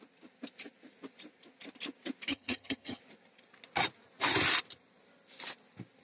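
Carniolan honeybees over an open hive: a run of short buzzes and light ticking patter that grows busier. About four seconds in comes a sharp knock and then a loud, short rushing burst.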